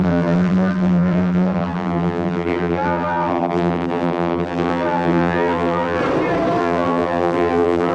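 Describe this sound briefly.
IMCA modified dirt-track race cars' V8 engines running at racing speed, several at once, their pitch rising and falling as they go around the oval.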